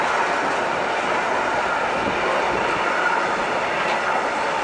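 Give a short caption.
Container flat wagons of a freight train rolling past, a steady rolling noise of steel wheels on rails.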